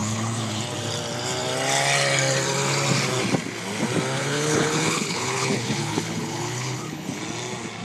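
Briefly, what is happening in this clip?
Racing hatchback's engine revving hard, its pitch rising and falling as the car accelerates and lifts, growing fainter as it pulls away.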